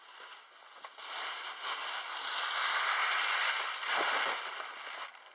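Glossy gift bag rustling and crinkling right against the microphone, loudest about three and four seconds in.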